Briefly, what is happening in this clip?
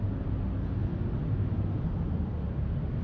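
Road traffic alongside: the engines of passing and idling cars and other vehicles, a loud deep hum whose pitch rises and falls as vehicles move.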